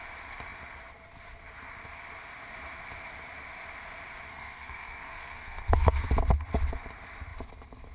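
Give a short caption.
Wind rushing over a handlebar-mounted GoPro and tyre hiss from a road bike rolling along a paved path, a steady noise throughout.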